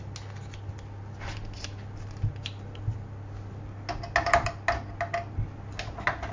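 Small screwdriver turning out the heatsink retaining screws on the back of a graphics card: faint scattered clicks, with a busier run of clicks about four seconds in, over a low steady hum.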